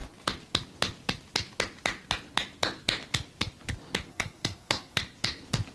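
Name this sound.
massage slapping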